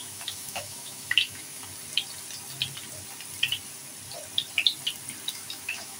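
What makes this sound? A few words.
frying oil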